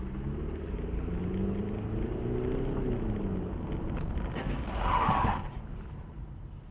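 Car engine heard from inside the cabin through a dashcam, its pitch rising as the car accelerates and then falling as it eases off. About five seconds in, a brief louder burst of noise comes as a collision happens on the road ahead.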